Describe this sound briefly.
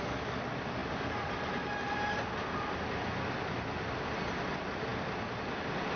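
Steady, even engine drone from an idling semi truck and the forklifts working beside it during unloading.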